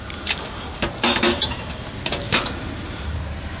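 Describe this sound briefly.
Handling noise of a steel tape measure and gloved hands working along a PTO shaft.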